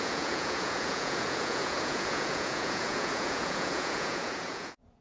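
Steady rushing of a river running over rocks, a constant even hiss; it fades and cuts off to silence about four and a half seconds in.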